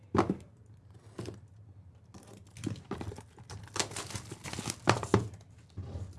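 Sports-card packaging being ripped open: wrapper tearing and crinkling in irregular bursts, loudest a little after the middle.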